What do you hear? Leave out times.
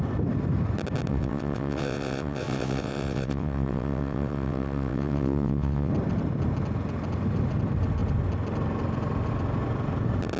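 Motorcycle engine running at a steady cruising speed, with wind rushing over the microphone.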